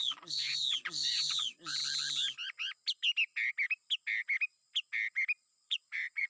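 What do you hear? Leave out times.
Caged songbird singing loudly in bouts.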